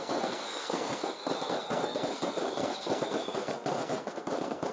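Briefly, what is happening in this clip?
A fireworks display going off overhead: a dense, continuous barrage of bangs and crackling from bursting aerial shells. Runs of short falling whistles come through several times.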